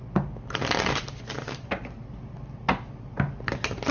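A Gilded Tarot deck being shuffled by hand: a rustling stretch of cards about a second in, with several sharp slaps of the cards later on.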